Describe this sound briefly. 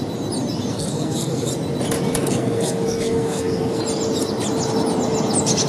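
Small songbirds chirping: a steady run of quick, high chirps and calls over a faint background hiss.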